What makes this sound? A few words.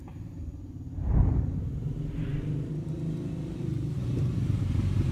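vehicle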